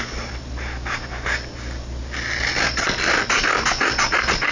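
Scissors cutting folded green paper into a wing shape: light paper handling at first, then from about halfway a quick run of snips, roughly four a second, growing louder.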